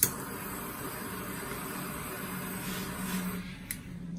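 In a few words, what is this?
butane torch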